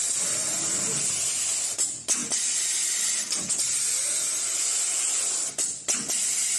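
A ZLD-A1 pneumatic spout pouch filling machine running while it fills pouches with liquid: a steady hiss with a few sharp clacks of its air cylinders and valves, spaced a second or more apart.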